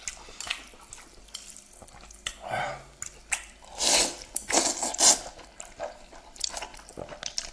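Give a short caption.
Noodles being slurped in several loud, wet bursts, with mouth chewing and smacking clicks in between.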